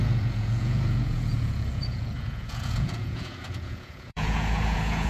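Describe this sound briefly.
Engine of a heavy earthmoving machine running steadily under work. The sound drops off.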